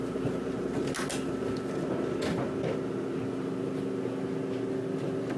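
Light clicks and taps of plates and plastic food trays being handled, two in quick succession about a second in and two more near the middle, over a steady mechanical hum.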